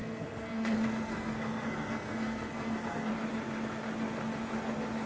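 Mori Seiki MV-35/40 vertical machining centre running under power for a test run: a steady machine hum with a few light clicks, one about half a second in and a couple near the end.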